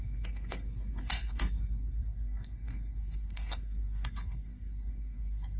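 Handling sounds from an iPhone 11 Pro Max being turned over in the hand: a series of light clicks and taps, with two sharper clicks close together a little under one and a half seconds in.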